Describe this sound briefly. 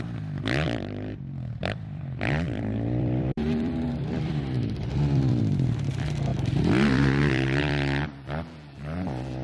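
Dirt bike engine revving up and dropping off again and again as the rider accelerates around a motocross track, with the sound breaking off abruptly several times.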